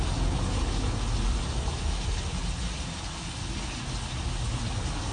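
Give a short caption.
Simulated thunderstorm: a steady rain-like hiss.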